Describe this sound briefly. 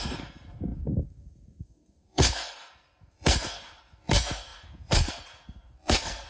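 Glock 44 .22 Long Rifle pistol firing CCI Stinger 32-grain rounds.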